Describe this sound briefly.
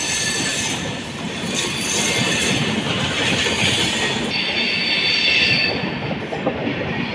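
Passenger express coaches rolling past as the train turns into a station loop line. The wheels give a high-pitched squeal that comes and goes, over a steady rumble and clatter of wheels on rail joints and points.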